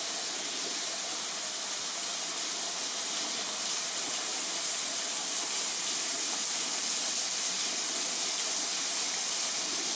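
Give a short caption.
Steady rushing hiss of a waterfall pouring onto rocks.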